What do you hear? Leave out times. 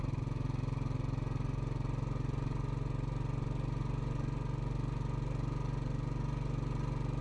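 Royal Enfield Classic 500's single-cylinder four-stroke engine running steadily as the motorcycle is ridden along at road speed.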